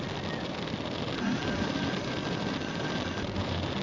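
Flood coolant gushing from a flexible nozzle in a Tormach 440 CNC mill and splashing over an aluminium block in the vise: a steady rushing splash that starts suddenly.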